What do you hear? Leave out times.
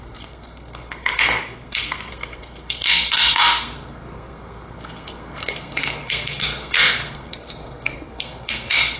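Cooked Dungeness crab shell being cracked and pulled apart by hand.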